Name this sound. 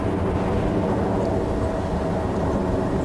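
engine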